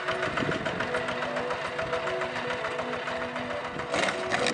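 Walking tractor's single-cylinder diesel engine chugging steadily under load as it pulls a disc plough through the soil, with a short noisy rush about four seconds in.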